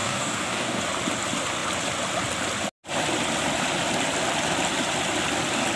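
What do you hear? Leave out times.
Steady rushing and splashing of water in a small concrete-walled stream, where water pours in and churns the surface.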